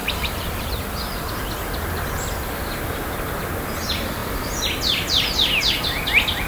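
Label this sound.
songbird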